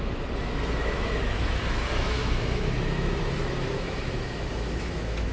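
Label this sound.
traffic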